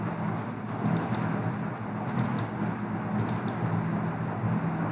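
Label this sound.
computer keyboard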